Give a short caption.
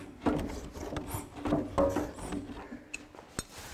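Scattered clicks and knocks with light rubbing from a Ferguson TE20's drivetrain being turned by hand through the PTO, rotating the flywheel to line up the clutch splines as the engine and gearbox halves are slid together.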